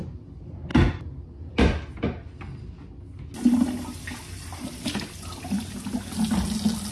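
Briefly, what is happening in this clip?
Dishes knocking and clinking as they are put away.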